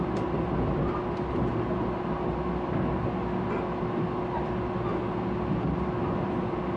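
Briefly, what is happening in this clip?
Mugunghwa passenger train heard from inside the carriage while running.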